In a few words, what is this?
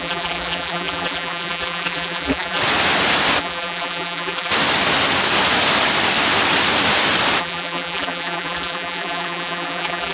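waterfall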